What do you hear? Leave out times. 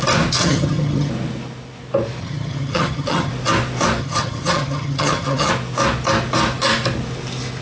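Framing chisel paring wood from a timber housing: two runs of quick scraping strokes over a low steady hum.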